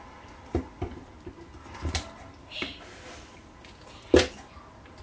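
Kitchen scissors snipping at a raw whole tilapia to cut away its teeth: a handful of separate sharp snips, the loudest about four seconds in, with light wet sounds of the fish being handled in water.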